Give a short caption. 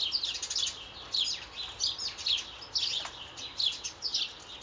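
Small birds chirping in quick, overlapping high notes.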